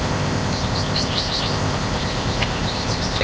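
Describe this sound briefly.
Songbirds singing in short, rapid trilled phrases that come one after another with brief gaps, over a faint steady low hum.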